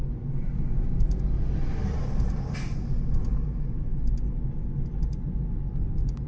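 Road noise inside a moving car: a steady low rumble of engine and tyres, with the rising whoosh of an oncoming truck passing about two and a half seconds in.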